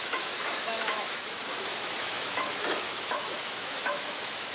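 Steady rushing hiss of running water, with a few faint short calls over it.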